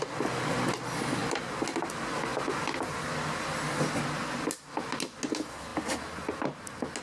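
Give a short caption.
Scissors snipping and cutting through a thin plastic 2-litre pop bottle, with many irregular sharp clicks and crackles from the plastic, over a steady background hum.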